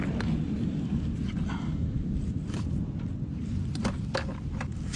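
Handling noise on an action camera's microphone: a steady low rumble with scattered scrapes and clicks as the camera rubs against the fabric of a fishing vest.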